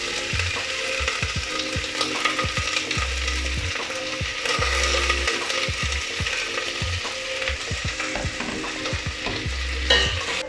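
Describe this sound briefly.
Chopped onions sizzling in hot coconut oil in a pan as they are stirred, with frequent light clicks and scrapes of the utensil against the pan.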